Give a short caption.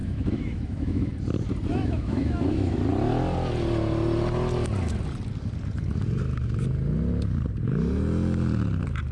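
Honda Transalp motorcycle engine running at low speed in a ride-by-the-throttle manoeuvre, with the revs rising and falling several times.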